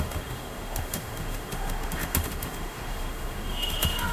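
Computer keyboard keys tapped in scattered clicks as a command is typed and entered. Near the end a bird calls with a steady high note.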